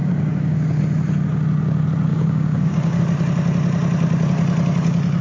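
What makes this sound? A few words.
motorcycle engine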